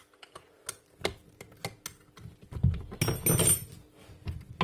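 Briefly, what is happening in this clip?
Metal parts of a Rotabroach magnetic drill being handled: irregular clicks and knocks as the spindle and arbor support bracket are fitted, moved and set down.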